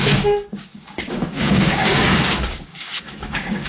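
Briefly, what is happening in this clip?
Cast-iron Bridgeport mill ram sliding and scraping along the turret's dovetail ways as it is pulled off with an engine hoist. It comes in a few separate noisy bursts.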